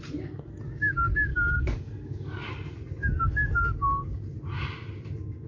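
Whistling: two short phrases of four or five clear notes each, stepping downward in pitch, about two seconds apart.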